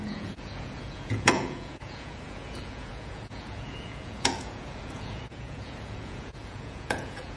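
Metal spoon knocking against a plastic mini-chopper bowl as boiled potato chunks are tipped in: a handful of sharp knocks a few seconds apart, over a steady low hum.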